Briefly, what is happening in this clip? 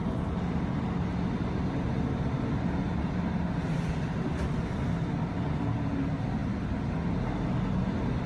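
Transit vehicle running with a steady low rumble.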